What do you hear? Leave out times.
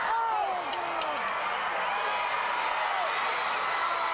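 Football crowd in the stands shouting and cheering, many voices at once.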